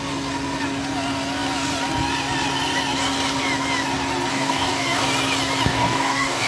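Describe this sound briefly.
Electric drive motor and gearbox of a radio-controlled scale dump truck whining, the pitch rising and falling over and over with the throttle, over a steady hum.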